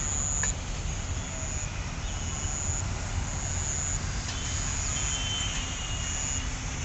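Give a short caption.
Lakeside outdoor ambience.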